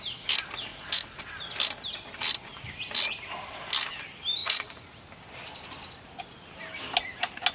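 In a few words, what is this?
ratchet wrench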